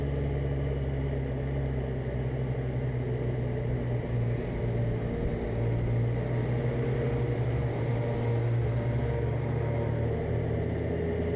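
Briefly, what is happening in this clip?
Motorcycle engine running under way, heard from the rider's seat over road noise.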